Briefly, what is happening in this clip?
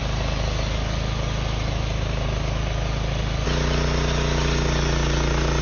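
Gas engine of a Norwood portable band sawmill running steadily while the bandsaw blade cuts along a log, the sawhead pushed by hand.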